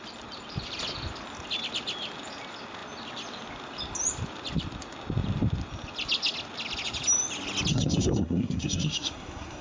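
An American robin splashing and fluttering its wings in a shallow puddle as it bathes, in several short bursts, the biggest near the end. Small birds chirp and give short whistled calls in the background.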